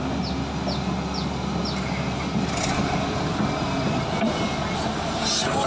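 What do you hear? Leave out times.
SANY SY205C crawler excavator's diesel engine running steadily, with a few sharp knocks.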